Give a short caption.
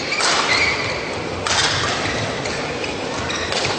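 Badminton doubles rally: rackets strike the shuttlecock with sharp cracks a few times, shoes squeak briefly on the court, and crowd noise runs underneath.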